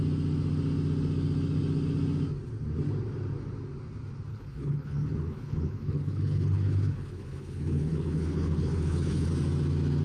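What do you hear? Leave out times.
Cab-interior sound of an International ProStar dump truck's ISX Cummins 525 hp engine pulling steadily under a full load of gravel.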